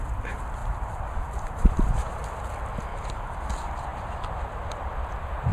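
Wind rumbling on the microphone with handling bumps, one louder thump about one and a half seconds in.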